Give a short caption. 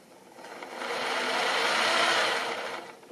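Model railway train running past: its small electric motor whirring and wheels clattering on the track, swelling as it comes near.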